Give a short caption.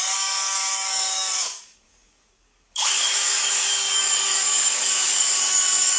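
Parkside Performance X12V brushless 12-volt drill/driver in first gear, clutch bypassed, driving a long wood screw into a softwood beam.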